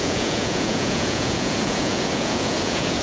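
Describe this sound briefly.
Ocean surf: waves breaking and washing in as a loud, steady rush with no single break standing out.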